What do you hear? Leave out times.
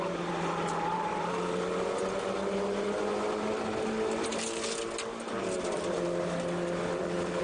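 Mazda MX-5 race car's four-cylinder engine heard from inside the cockpit, pulling away from a standing start and accelerating hard, its pitch rising and dropping back a few times at the gear changes.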